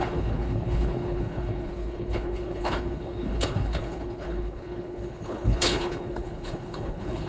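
Subway train running through a tunnel, heard from the front car: a steady low rumble and hum, with sharp clacks from the wheels and track a few times. The loudest clack comes about five and a half seconds in.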